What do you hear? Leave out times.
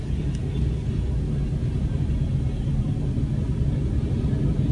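Freight train of boxcars and covered hopper cars rolling past a level crossing, a steady low rumble heard from inside a car.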